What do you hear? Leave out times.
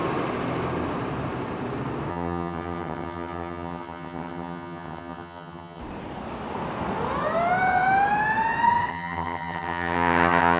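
Fire engine siren wailing over the truck's engine during an emergency response.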